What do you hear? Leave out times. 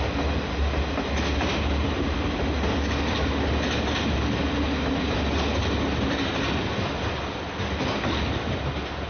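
A red local passenger train running past on the far tracks, its wheels clacking over rail joints.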